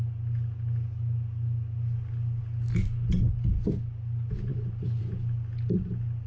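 Small clicks and knocks of a spinning reel's metal parts being handled and a nut set down on a work mat, a cluster about two and a half to three and a half seconds in and a couple more near the end, over a steady low hum.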